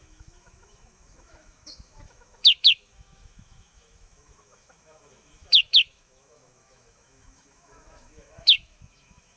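Black-headed bulbul (kutilang sutra) calling: short, sharp notes that slur downward. There are two quick notes about two and a half seconds in, two more about five and a half seconds in, and a single one near the end.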